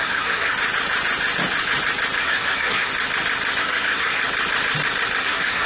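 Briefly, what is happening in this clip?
Band sawmill's engine running steadily, unloaded, with a fast even pulse and the blade not cutting.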